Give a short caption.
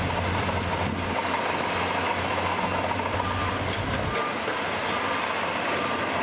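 Heavy diesel machinery working: a Shantui crawler bulldozer running, its steel tracks clattering and squealing, alongside dump truck engines as a load of dirt and rock is tipped.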